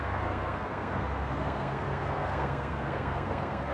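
Steady outdoor traffic and vehicle noise with a low engine hum that comes up about a second in, and indistinct voices in the background.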